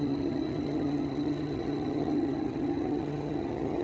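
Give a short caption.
Athens Metro Line 1 electric train pulling out of the station past the platform: a steady rolling rumble that slowly fades as it moves off.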